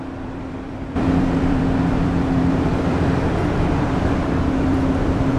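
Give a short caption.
Strong wind blowing across the microphone.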